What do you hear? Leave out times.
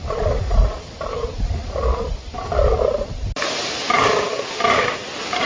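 Fallow bucks in the rut croaking.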